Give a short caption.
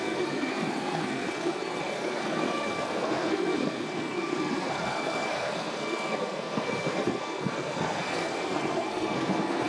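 MD 902 Explorer air ambulance helicopter lifting off and climbing away: steady loud rotor and engine noise with a constant high turbine whine.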